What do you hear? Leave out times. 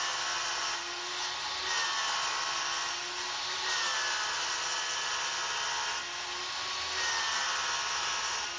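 Corded electric saw running steadily while cutting through a corrugated plastic septic tank riser.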